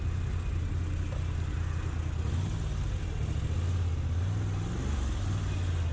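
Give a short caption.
Motorcycle riding through traffic: the engine runs with its pitch rising and falling, under wind noise on the microphone and the noise of surrounding road traffic.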